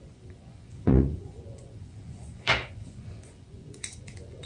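Two thumps about a second and a half apart, the first louder and deeper, from handling a spindle motor and vacuum chuck assembly while its mounting screws are tightened with an Allen wrench. A few faint light clicks near the end.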